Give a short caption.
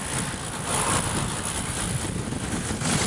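Wind buffeting the microphone while riding a cross bike, a steady low rumble with road noise underneath.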